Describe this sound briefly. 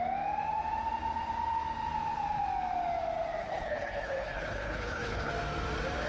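Police sirens.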